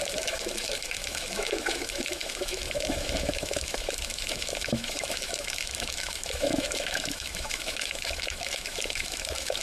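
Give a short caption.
Water sloshing and bubbling around a snorkeler's underwater camera, with irregular gurgles and a few sharp knocks.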